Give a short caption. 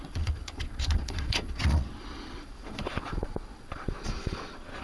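Handling noise from a handheld camera: low thumps and rubbing with a run of sharp clicks and knocks.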